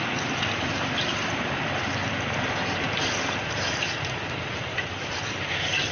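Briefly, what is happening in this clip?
Banana fritters deep-frying in a wok of hot oil.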